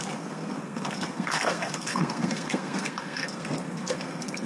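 Irregular water splashes and wet slaps as a burbot is hauled up out of an ice-fishing hole and flops on the ice, loudest about one and a half seconds in.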